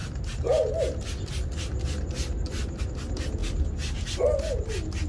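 Trigger spray bottle pumped rapidly, a quick run of short hissing sprays of acid wheel cleaner onto a wheel, about four a second. A dog whines briefly a few times.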